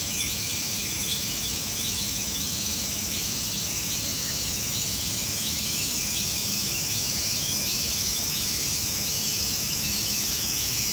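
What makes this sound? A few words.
wind bell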